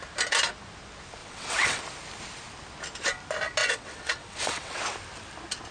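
A series of short scraping rasps and light clicks at irregular gaps from camping gear being handled, zipper-like in sound.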